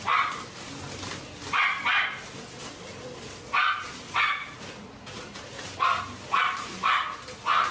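A dog barking repeatedly: about ten sharp barks, in pairs with short gaps, then four in quick succession near the end.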